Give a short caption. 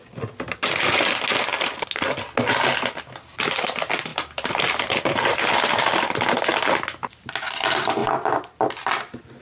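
Hands folding and handling a silver foil-lined cardboard gift box: a run of sharp crinkles and taps.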